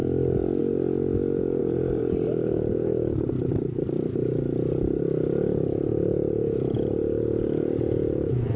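Small four-stroke peewee dirt bike engine running under way over rough trail, a steady note that shifts near the end, with a clatter about three seconds in. The bike had taken in water and was not running right; the rider says it is starting to die.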